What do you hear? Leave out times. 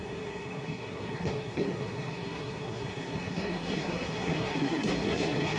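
Yellow electric commuter train drawing closer and running past, growing steadily louder.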